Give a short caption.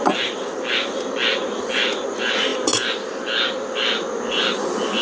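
Honeybees humming steadily around an opened hive.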